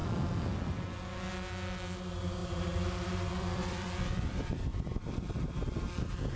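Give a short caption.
Quadcopter's electric motors and propellers whining, heard up close from the onboard camera; the pitch shifts with throttle a few times.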